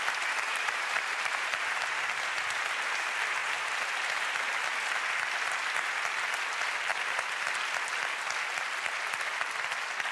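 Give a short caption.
Theatre audience applauding steadily, dense clapping from a large crowd welcoming a performer on stage.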